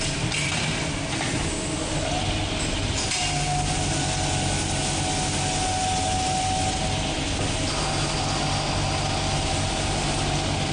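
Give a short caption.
Hydraulic automatic bar-peeling lathe with two cutting tools running through its automatic cycle: a steady hum from its motor and hydraulic system.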